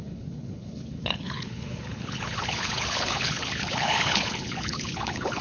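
Water splashing and trickling as a gill net is lifted out of flooded rice-field water, getting louder about two and a half seconds in, over a steady low rumble.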